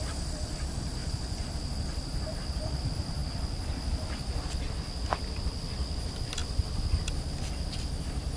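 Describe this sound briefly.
Outdoor ambience: a low rumble of wind on the microphone under a steady high-pitched drone.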